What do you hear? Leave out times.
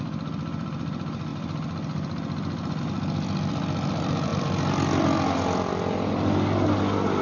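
Diesel engine of a heavy truck hauling a shipping container, pulling up a hill and growing steadily louder as it approaches.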